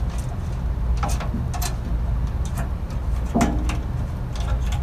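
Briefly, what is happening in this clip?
Scattered small clicks and taps as wing bolts with lock washers are turned by hand into the underside of a large-format printer, fixing it to its stand, over a steady low hum. The clicks come irregularly.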